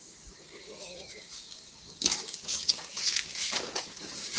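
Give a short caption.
Knife cutting through the crisp, flaky filo crust of a baked green-onion byrek.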